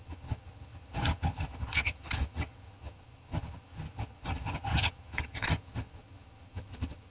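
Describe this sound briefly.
Tarot cards being flipped off a deck one at a time and laid down on a cloth: soft slides and flicks of card stock.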